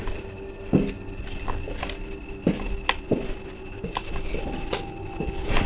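Footsteps and scuffs on a gritty concrete floor: irregular taps and small crackles underfoot as someone walks slowly down a narrow corridor, in a small echoing room sound.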